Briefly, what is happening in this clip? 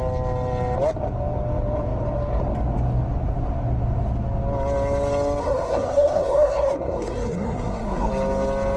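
Sports car engine accelerating hard through the gears: its note climbs and drops sharply at each upshift, several times.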